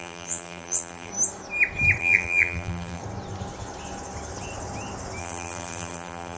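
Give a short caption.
Nightingale singing four phrases with pauses between them: clear repeated whistles and fast rattling trills. Fainter high chirps from other small birds run through it, over a faint steady hum.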